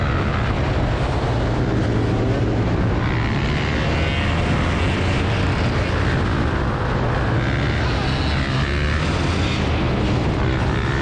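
Several motorbike engines running and revving together, a continuous loud rumble with pitch rising and falling.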